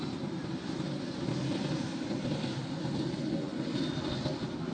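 Two-seat Air Tractor's engine and propeller running steadily as the plane taxis, a continuous drone with a faint high whine.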